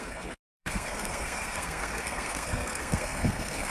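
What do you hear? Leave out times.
Sewer water gushing up out of a flooded manhole and rushing away in a steady flow: the sewer main is overloaded by the rain and backing up through the manhole.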